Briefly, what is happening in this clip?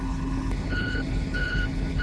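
Diesel road rollers working.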